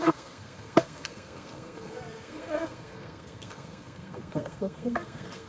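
Insect buzzing, with a few sharp crackles of dry leaves as a young macaque handles the leaf litter; the loudest crackles come about half a second and a little over half a second in.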